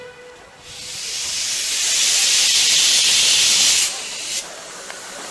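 Steam locomotive venting steam: a loud hiss that builds over about three seconds and cuts off suddenly about three and a half seconds in. At the start, the last of a whistle note dies away.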